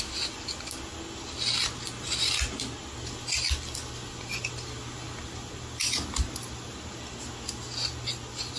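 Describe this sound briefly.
Carving knife cutting small chips from a wooden figure blank.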